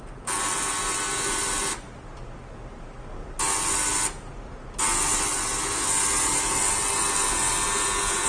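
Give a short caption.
Tabletop ultrasonic cleaner running: a steady buzzing hiss with a hum underneath.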